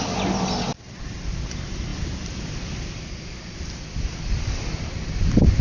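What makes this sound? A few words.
bird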